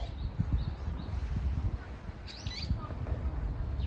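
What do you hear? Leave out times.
Small birds chirping: short, high calls scattered through, some in quick clusters, over a faint low rumble.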